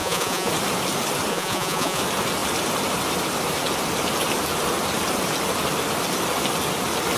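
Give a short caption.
Steady rain falling: an even hiss of countless drops that holds at the same strength throughout, with no pauses.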